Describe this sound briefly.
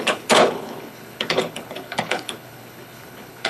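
Irregular clicks and knocks of a Koolance liquid-cooling water block and its tubing being handled and lined up over the CPU socket, hard plastic and metal parts tapping together.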